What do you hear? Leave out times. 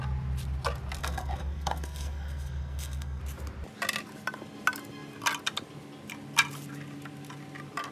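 3D-printed plastic speaker-enclosure parts being handled, rubbed and set down.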